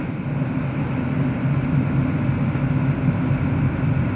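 Steady low hum with a faint hiss, and a single sharp click right at the start.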